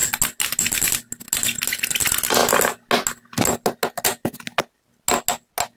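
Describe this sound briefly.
Fork beating egg white in a small ceramic bowl, its tines clicking rapidly against the bowl in fast runs, with a few single taps between them.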